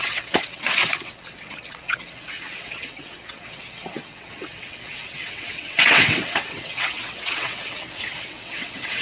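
Hands rustling and scraping through wet leaf litter and mud, with scattered light clicks early and one short, loud burst of noise about five and a half seconds in. A steady high-pitched insect drone runs underneath.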